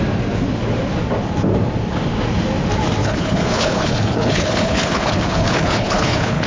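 Supermarket shop-floor ambience: a steady background hum and rumble, with a sharp knock about one and a half seconds in and a few lighter clicks later on.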